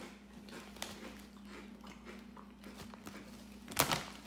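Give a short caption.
Chewing kettle-cooked potato chips: soft, irregular crunching.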